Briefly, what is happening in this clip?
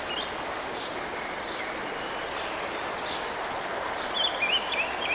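Outdoor river ambience: a steady hiss of flowing water, with songbirds chirping in short, quick trills now and then.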